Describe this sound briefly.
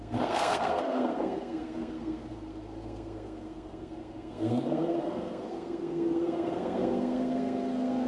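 6.4-litre (392) HEMI V8 of a 2012 Chrysler 300 SRT8 through a Corsa Xtreme exhaust, idling and revved in place.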